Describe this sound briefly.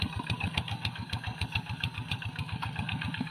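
Single-cylinder Kubota diesel engine of a two-wheel hand tractor running steadily under load while pulling a plough through dry, weedy soil, with a fast, even firing beat.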